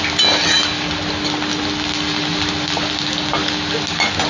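Chopped onion sizzling steadily as it fries in hot oil in a kadai. A flat metal spatula scrapes and taps against the pan a few times as it is stirred, near the start and again near the end.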